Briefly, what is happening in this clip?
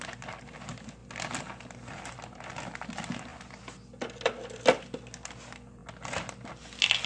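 Plastic freezer bag crinkling and rustling as it is handled with six blue crabs inside.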